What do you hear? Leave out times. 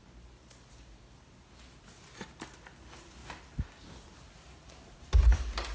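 Handling noises from working with a roll of double-sided mounting tape at a window frame: scattered light clicks and taps.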